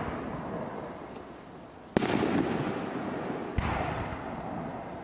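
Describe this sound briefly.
Aerial fireworks shells going off one at a time.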